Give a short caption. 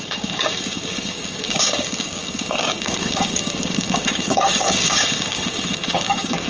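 Prawns sizzling in hot oil in a pan while a utensil scrapes and knocks against the pan, lifting the fried prawns out. There are several sharp clinks.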